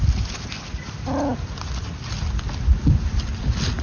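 Schnoodle puppies playing, with one short, soft whimper about one and a half seconds in and a soft knock near the end, over a faint low rumble.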